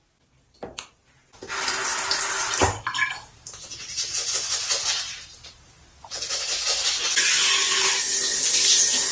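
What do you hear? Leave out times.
Bathroom sink tap running into the basin, with a hand rinsing under the stream.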